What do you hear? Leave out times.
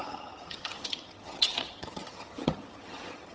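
Handling noise from 3D-printer parts being pulled out of foam packing in a cardboard box: scattered rustles, scrapes and clicks.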